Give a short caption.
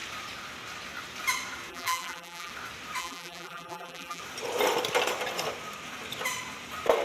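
Sharp metal clicks and clinks of an L-shaped hex key working the bolts of a forklift torque converter's cast housing.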